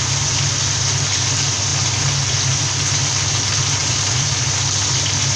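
Fish pieces shallow-frying in hot oil in a pan: a steady, even sizzle, with a steady low hum underneath.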